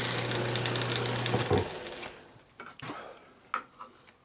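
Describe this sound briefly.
Delta 46-460 wood lathe running with a steady motor hum while a gouge cuts a spinning maple blank, truing it up with a continuous hissing, scraping cut noise that thins briefly a few times as the tool eases off.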